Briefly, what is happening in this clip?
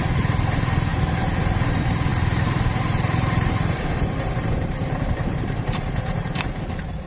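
Yamaha R15 V3's 155 cc single-cylinder four-stroke engine running steadily at low road speed in third gear, heard from the rider's seat.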